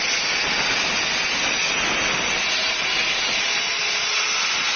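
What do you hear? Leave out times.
Bosch GDC 120 electric wall cutter running at full speed with its diamond blade cutting a groove down a brick wall: a steady, high grinding hiss at an even level throughout.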